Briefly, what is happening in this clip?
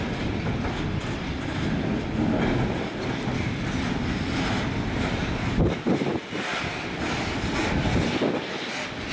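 Freight train passing over a level crossing, its wheels and wagons clattering steadily over the rails.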